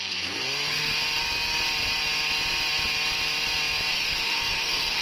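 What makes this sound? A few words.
sprayer engine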